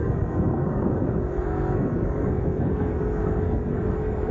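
Kawasaki Ninja 250R's 249 cc parallel-twin engine running at fairly steady revs through aftermarket headers and exhaust while the bike is ridden.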